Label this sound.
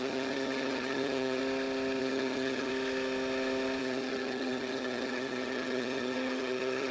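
model airplane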